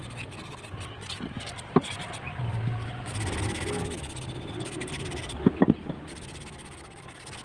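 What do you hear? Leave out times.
Sandpaper rubbing back and forth over a wooden slingshot handle by hand, a continuous scratchy scraping.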